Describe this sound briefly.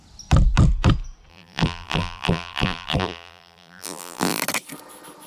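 Steel claw hammer driving nails into wooden boards.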